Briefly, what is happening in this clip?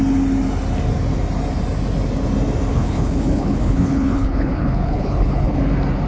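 Case 721F wheel loader's turbocharged 6.7-litre six-cylinder diesel engine running steadily as the loader drives and turns.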